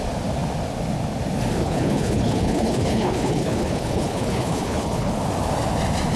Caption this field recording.
High tide ... rising sun ... Amble ... open lavalier mics on T bar clipped to mini tripod ... sat in the shingle ... watching the sun come up ... and a high tide roost of sanderlings ...